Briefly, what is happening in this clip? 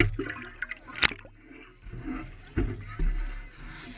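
Water sloshing and gurgling around a shovel-mounted camera as the shovel blade is plunged under river water.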